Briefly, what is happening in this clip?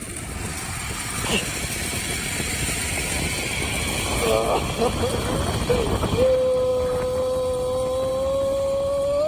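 Riding a zip line: a steady rush and low rumble of the trolley running along the steel cable.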